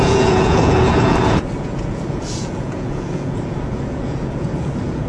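Road noise inside a moving car: loud, even tyre and wind noise that drops suddenly about one and a half seconds in to a quieter, steady road noise.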